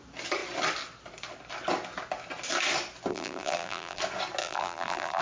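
Kitchen knife cutting and prying open a plastic-and-cardboard charger package: irregular scraping, clicking and crackling of the blade against the plastic.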